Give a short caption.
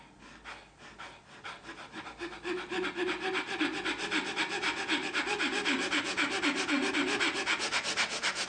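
Fast rhythmic hand strokes against the body and clothing.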